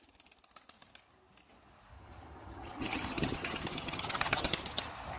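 A flock of racing homer pigeons flying close by, wings flapping in quick clicking beats that get louder about two and a half seconds in, with one sharp thump near the end.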